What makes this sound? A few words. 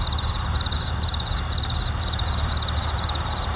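cricket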